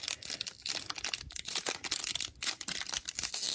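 Foil wrapper of a hockey card pack crinkling and rustling as hands work at tearing it open, in irregular crackles that grow denser near the end.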